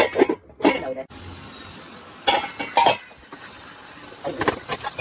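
A stainless-steel pan lid clanking against the rim of a pan of curry as it is handled and lifted off, in three short groups of knocks.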